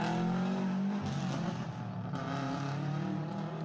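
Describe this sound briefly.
Rally car engine revving hard.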